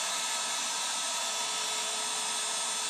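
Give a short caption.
Electric air pump running steadily, blowing air into an inflatable: a constant motor whine over a loud rush of air.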